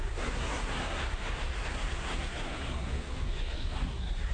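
Wind buffeting the microphone with surf breaking and washing up the sand; the wash swells about half a second in and eases near the end.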